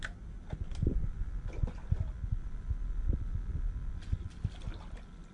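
Irregular knocks, clicks and splashes as a small sheepshead is reeled up to the side of a plastic kayak, over a steady low rumble.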